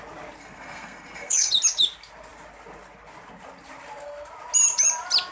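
Cinereous tit (gelatik batu) calling in two short bursts of sharp, high, quickly falling notes, one about one and a half seconds in and another about five seconds in.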